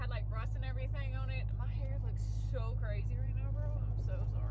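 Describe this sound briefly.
Steady low drone of a Chevy pickup's engine and road noise heard inside the cab while driving, under a woman's voice.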